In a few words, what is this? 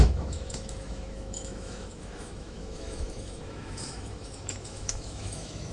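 refrigerator door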